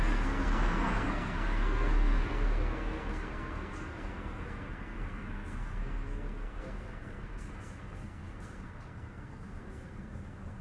gospejna ulica, maribor - raindrops deep inside
Maribor, Slovenia, 20 August 2014